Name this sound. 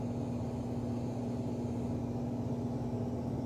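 machine hum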